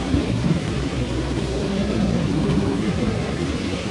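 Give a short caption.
Wind buffeting the microphone.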